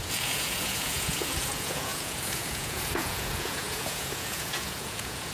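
Stuffed field snails sizzling in their shells on a wire grill over charcoal: a steady soft hiss with scattered crackles and one sharp pop about three seconds in.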